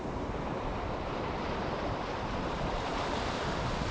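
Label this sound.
ocean waves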